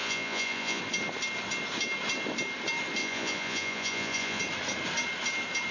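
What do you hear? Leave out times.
Freight train of covered hopper cars rolling past at a grade crossing, wheels rumbling and clicking over the rails, while the crossing's WRRS mechanical bell rings steadily with rapid, even strikes.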